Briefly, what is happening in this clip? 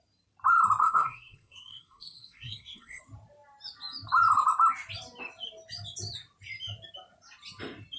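Zebra dove (perkutut) cooing.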